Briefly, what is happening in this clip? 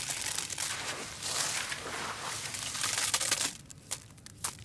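Hands squeezing and crumbling wet charcoal ash chunks in a tub of watery slurry.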